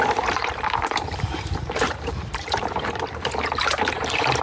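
Water splashing with irregular knocks and clatter as exhumed bones are washed by hand in a basin.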